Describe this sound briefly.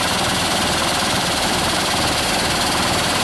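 Engine-driven soil screening machine running steadily, with a dense mechanical noise that stays unchanged throughout.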